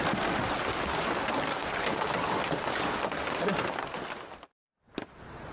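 Rain pattering steadily, with many small clicks and knocks mixed in. About four and a half seconds in it cuts off abruptly, followed by a few sharp, separate machete strikes into a bamboo pole.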